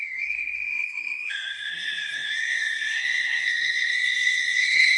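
A single high whistling tone held steadily with a slight waver. About one and a half seconds in it drops to a lower pitch, then slowly rises again.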